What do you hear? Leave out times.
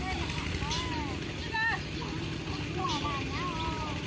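A small engine running steadily throughout.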